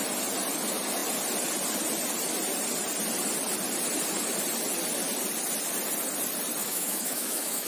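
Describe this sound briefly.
Floodwater rushing steadily: a continuous, even noise of fast-moving water.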